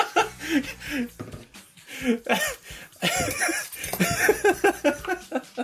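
A man laughing in many short voiced bursts, coming thickest and fastest in the second half.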